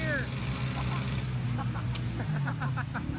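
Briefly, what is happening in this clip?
Several ATV engines running and revving under load as a four-wheeler stuck in deep mud is pulled by a tow strap from two other ATVs.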